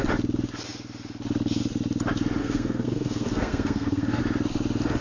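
Trailmaster TM29 pit bike's small four-stroke single-cylinder engine running under load in first gear. The throttle comes off about a second in, and the engine picks back up half a second later. A few brief sharp cracks sound over the engine.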